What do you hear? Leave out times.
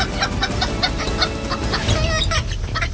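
A flock of broiler chickens clucking, with many short calls overlapping one another, over a low steady hum.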